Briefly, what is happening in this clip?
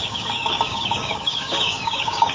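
Birds chirping steadily in the background, a dense run of short high chirps with a few lower calls now and then.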